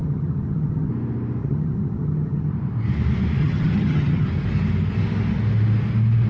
VEHCar loud car driving and parking TK SASSMKH8020
A car with a loud exhaust drives through my neighborhood, then parks under my window, revs the engine for a bit then stops. Then starts up again for a bit before turning the car off again.
Microphones: Sennheiser MKH 8020 in SASS
Recorder: Zaxcom Maaxx
automobile, car, city, engine, exhaust, field-recording, loud, outside, start, urban, vehicle, vroom